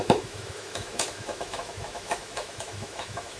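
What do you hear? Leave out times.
Light, irregular clicks and ticks of a small precision screwdriver and tiny screws against the Galaxy S4's plastic midframe as the bezel screws are fitted.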